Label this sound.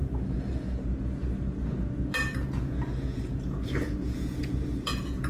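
spoon and bowl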